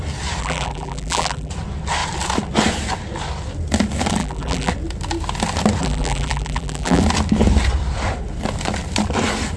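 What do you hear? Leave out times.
Dry sand-cement mix being squeezed and crumbled by hand in a container: a dense, irregular crunching and gritty crackling as the clumps break up and the powder is pressed.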